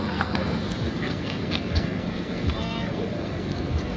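Footsteps on gravel, about two a second, with faint distant voices behind them.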